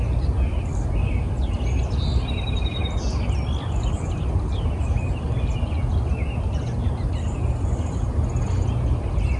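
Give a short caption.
Dawn chorus: many small birds chirping and calling.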